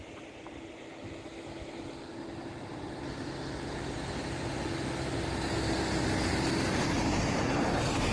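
A road vehicle approaching and passing close by, its noise growing steadily louder over several seconds and peaking near the end as it goes past.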